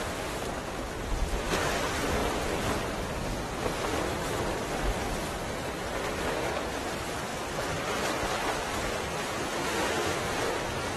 井垵海堤, Magong City - the waves
On the coast, Clipping block
Zoom H6 + Rode NT4